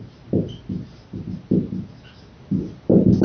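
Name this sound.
marker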